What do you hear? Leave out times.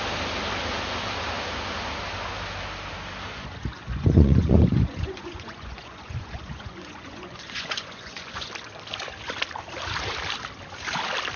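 A van driving through floodwater.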